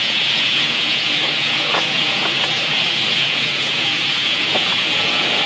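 A steady, high-pitched hiss that does not change, with a few faint brief clicks over it.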